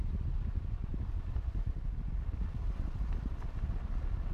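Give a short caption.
Wind buffeting a microphone mounted low beside the front wheel of a moving 2009 Nissan Altima Hybrid, over a steady rumble of tyres on the road.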